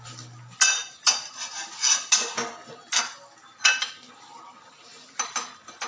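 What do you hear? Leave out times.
Metal spoon and small stainless bowl clinking and clattering.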